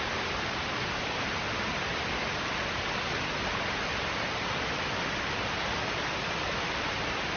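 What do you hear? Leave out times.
Steady, even hiss with no distinct events in it.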